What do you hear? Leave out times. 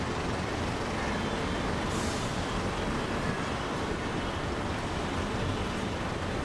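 Steady city street traffic: motor vehicles running and passing.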